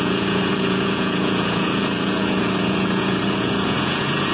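Garden tractor's small engine running steadily just after being started.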